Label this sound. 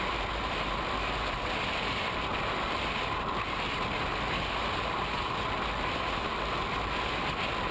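wind noise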